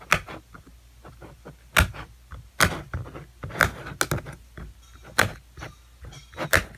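Silicone pop-it fidget toy being pressed bubble by bubble with the fingers, each bubble giving a sharp pop: about seven loud pops roughly a second apart, with fainter clicks between. This is the toy's satisfying side, where the bubbles pop crisply.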